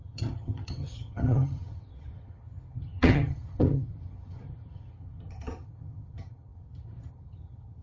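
Handling knocks and clicks of a wooden air-rifle stock and metal action parts being moved in a gun stand, with two louder knocks in the middle.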